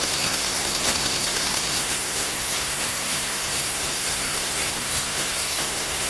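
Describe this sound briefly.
Steady hiss from an underwater fishing camera's recording.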